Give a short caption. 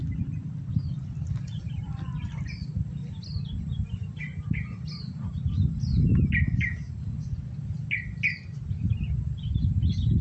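Small birds chirping, short scattered calls throughout, over a faint low rumble.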